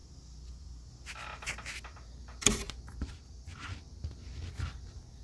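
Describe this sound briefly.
Handling noises: rustling and several short clicks.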